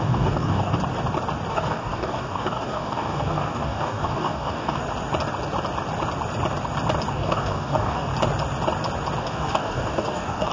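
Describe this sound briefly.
Rain falling steadily in a thunderstorm: a dense patter of drops striking nearby surfaces.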